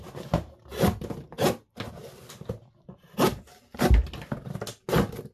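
Small single-edged pruning knife slicing through corrugated cardboard in a string of short scraping strokes, with the cardboard rustling as it is handled; a dull thump about four seconds in.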